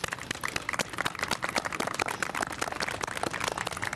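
Audience applauding: a steady run of many separate hand claps.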